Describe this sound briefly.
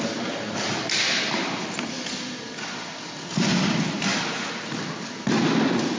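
Two drill rifles being handled in an armed drill routine: a string of sharp, irregular slaps and knocks of hands and rifles.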